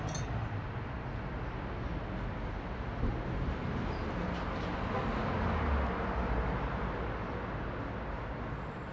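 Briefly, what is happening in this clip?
Street traffic going by steadily.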